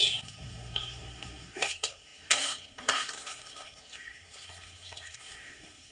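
Opens with a brief loud rasp of cabbage being cut. Then stainless-steel plates and bowls clink and knock a few times, one with a short metallic ring, followed by quieter handling of the steel dishes.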